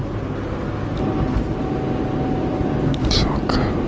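Low steady rumble of a moving car, heard from inside the cabin, with a soft whispered "yes" near the end.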